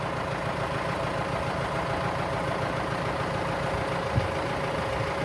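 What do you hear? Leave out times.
Tractor diesel engine running steadily while the rear pallet fork mast is worked on the hydraulics.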